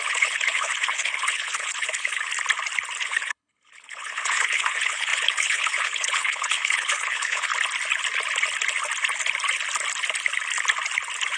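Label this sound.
water sound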